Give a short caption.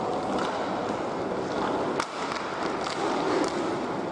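Hockey play on the rink.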